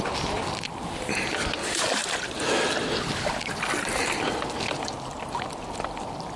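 Water splashing and sloshing, with many scattered sharp clicks and knocks.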